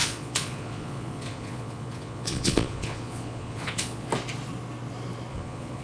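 A few sharp, irregular clicks and small knocks as a crocodile-clip test lead is handled and snapped onto a breadboard's terminal post, over a faint steady low hum.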